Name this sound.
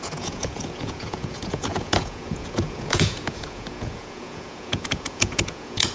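window switch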